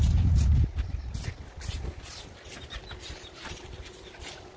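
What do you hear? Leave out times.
Footsteps and scattered clicks, knocks and scrapes of manual clearing work on dry ground, with several low rumbles coming and going.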